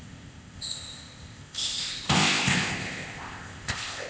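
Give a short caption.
Volleyballs being hit and bouncing on a hard court floor: irregular sharp slaps and thuds with a short echo.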